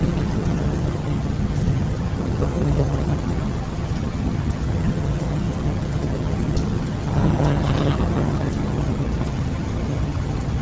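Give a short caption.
Steady rain with rolling thunder.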